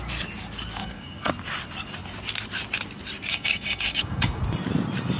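Large knife cutting through a whole seer fish on a wooden block, with scraping, crackling strokes as the blade works through skin and flesh. A sharp knock comes about one and a half seconds in and another near the end.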